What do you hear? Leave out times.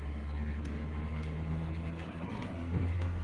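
Dennis Trident double-decker bus's diesel engine pulling hard under acceleration, heard from inside the bus.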